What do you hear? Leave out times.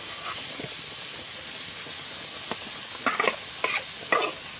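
Shredded zucchini tipped from an aluminium bowl into a hot pan of onions, with a steady sizzling hiss.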